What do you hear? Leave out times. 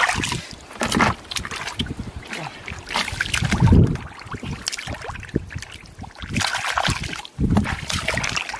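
Hands and bare feet working through wet mud and shallow water: irregular squelching and sloshing.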